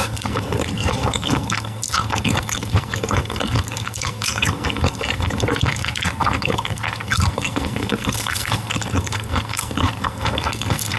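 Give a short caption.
Close-miked chewing of raw filefish sashimi: soft, wet mouth sounds with many small irregular clicks throughout.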